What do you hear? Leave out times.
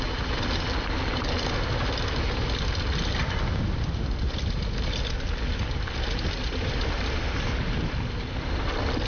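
Mountain bike ridden fast downhill on a dry dirt trail: steady wind rush on the microphone, with tyres crunching over dirt and small rattles and clicks from the bike over bumps.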